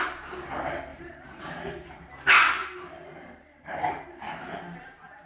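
Two young Dogo Argentino dogs scuffling and barking, a run of short, sharp barks and yips, the loudest about two and a half seconds in and another about four seconds in.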